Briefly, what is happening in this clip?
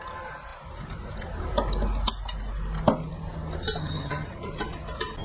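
Eating with the hands from stainless steel plates: fingers mixing rice and fish curry, with scattered sharp clinks of the plates and chewing.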